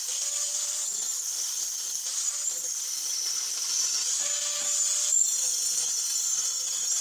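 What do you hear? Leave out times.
A few light clicks and knocks.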